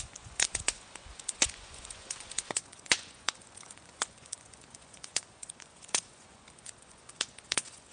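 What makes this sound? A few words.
crackling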